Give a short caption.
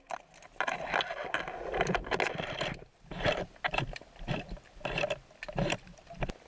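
Underwater noise picked up by a camera on a speargun as the diver swims: scattered sharp clicks and knocks.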